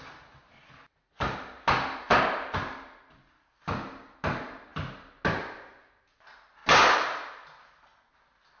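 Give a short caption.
Cedar baseboards being nailed to the wall: about ten sharp bangs at uneven intervals.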